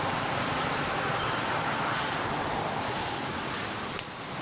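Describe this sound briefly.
Steady hiss of outdoor background noise.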